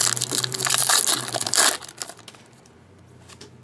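Foil wrapper of a trading card pack crinkling loudly as hands open it, for about two seconds, then only a few faint rustles.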